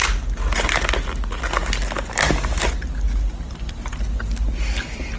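Plastic candy packet crinkling and rustling in several short bursts, the loudest about two and a half seconds in, then going quiet.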